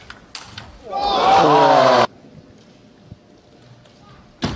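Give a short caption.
Table tennis ball clicking sharply off bats and table in a fast rally.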